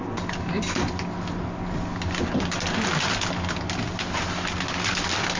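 Ceiling vent register being taken down and handled, with a sharp click about a second in and crinkling of a black plastic trash bag as chewed insulation is pulled into it, over a steady hum.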